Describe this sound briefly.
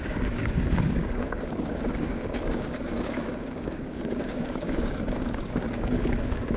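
Mountain bike ridden along a rough dirt trail: steady tyre noise over dirt and gravel, with frequent sharp clicks and rattles as the bike jolts over bumps.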